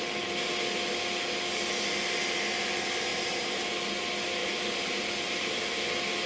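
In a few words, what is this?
table saw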